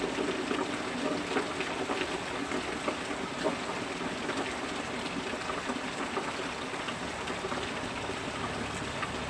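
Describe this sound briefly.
Heavy rain falling, with streams of runoff pouring down and splashing onto a person and the wet pavement.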